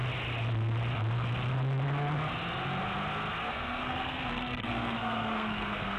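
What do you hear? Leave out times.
Honda CBR1000RR inline-four sport bike engine at speed on track, its pitch repeatedly climbing under acceleration and dropping back as the rider changes gear and slows for corners, over steady wind noise.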